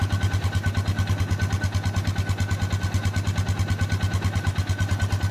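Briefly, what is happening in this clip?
Side-by-side utility vehicle's engine idling with an even, rapid low pulsing, a thin steady whine above it.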